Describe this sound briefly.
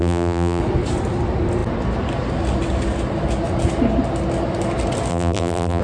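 Paper envelope and papers being handled and opened by hand.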